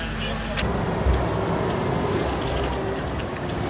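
Fire truck engine running steadily, with indistinct voices in the background.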